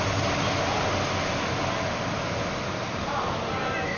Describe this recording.
recorded june 22nd, 2008, around 10 p. m. project: "hasenbrot - a private sound diary"